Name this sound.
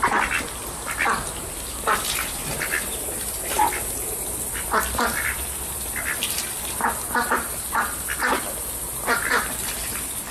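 duck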